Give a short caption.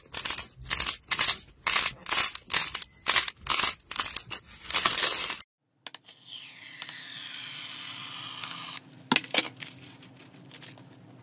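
Slime and slime-coated balls squeezed and pressed by hand.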